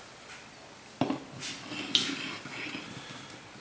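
Bowflex SelectTech 552 dumbbell parts being handled as a disc assembly is lined up on its shaft keyway: a sharp knock about a second in, then a couple of seconds of faint scraping and light clicks.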